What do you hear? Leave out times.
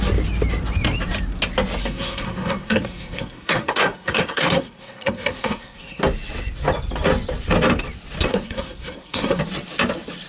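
Sharp knocks and clicks of the SMG gearbox oil cooler and its bracket being handled and pressed into their rubber mounts.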